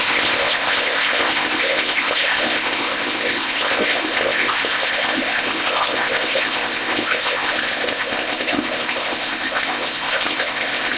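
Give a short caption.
Running water trickling and flowing steadily, an even splashing rush with no breaks.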